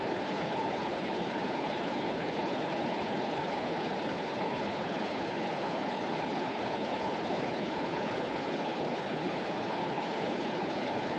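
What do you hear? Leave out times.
Water of the Mastallone river flowing steadily: an even, deep rushing noise with no breaks or changes.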